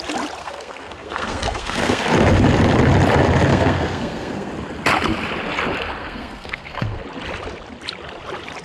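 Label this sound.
kayak paddling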